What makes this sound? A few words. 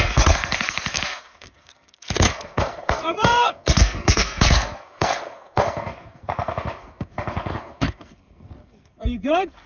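gunfire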